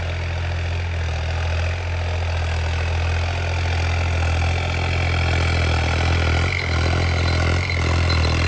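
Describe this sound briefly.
John Deere tractor's diesel engine running steadily under load as it pulls a tillage implement through dry soil.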